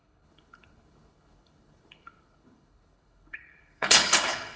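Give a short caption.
An old penny clinking against a tabletop: a few light metallic ticks.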